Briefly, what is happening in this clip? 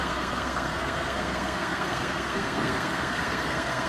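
Blackpool Centenary-class electric tram running slowly past, a steady rumble of wheels on rail and running gear.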